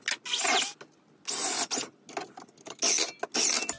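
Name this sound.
drill press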